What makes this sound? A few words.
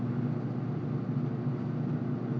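lathe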